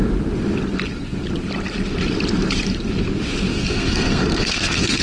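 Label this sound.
fish splashing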